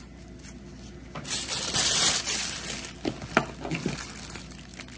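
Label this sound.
plastic bag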